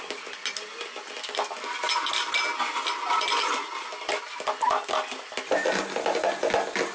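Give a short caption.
Hands kneading samosa dough in a stainless steel bowl: irregular knocks, taps and scrapes of knuckles and dough against the steel.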